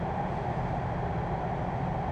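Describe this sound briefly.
Sotetsu New 7000 series electric train running, heard from above its VVVF inverter. A high inverter whine rises slowly as the train accelerates.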